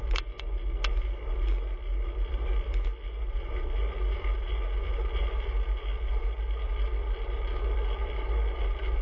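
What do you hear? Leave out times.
Steady wind rumble and tyre-on-road noise picked up by a handlebar-mounted action camera on a moving road bicycle in traffic.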